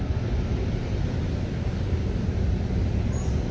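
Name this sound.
vehicle horn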